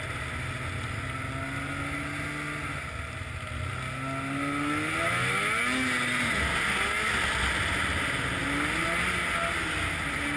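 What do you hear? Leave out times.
Snowmobile engine under way.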